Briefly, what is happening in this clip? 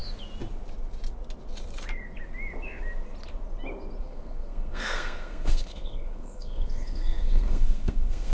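Designed city-traffic soundscape: car horns honk over swelling street noise that builds to a screech.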